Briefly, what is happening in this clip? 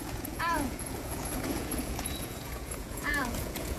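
A large flock of feral rock pigeons.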